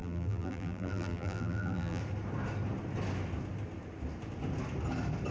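Schindler Ag Be 4/6 tram running along the rails, heard from on board: a steady loud rumble of wheels on track with a low motor hum, as it rounds a curve through a junction.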